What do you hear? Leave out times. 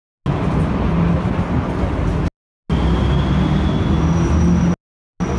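City street ambience.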